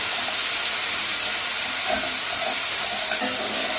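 Raw frog legs sizzling in hot oil in a sauté pan with onion and tomato, stirred with a spatula: a steady frying hiss, with a brief knock of the spatula against the pan near the end.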